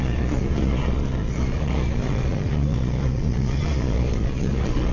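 Higer KLG6770G bus engine running under way, heard inside the passenger cabin together with road rumble. A steady low engine drone holds for the first three and a half seconds or so, then eases.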